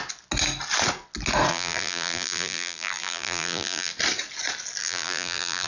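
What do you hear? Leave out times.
Clear plastic wrapping crinkling and rustling in irregular bursts as gloved hands pull it off a stack of coins, with a few soft handling thumps.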